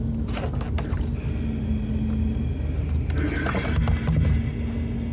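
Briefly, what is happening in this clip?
Clothes iron picked up and pressed onto fabric on a wool pressing mat.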